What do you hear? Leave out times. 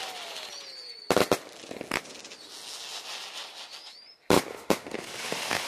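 Fireworks display.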